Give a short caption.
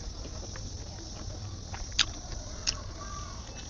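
Close-up eating sounds.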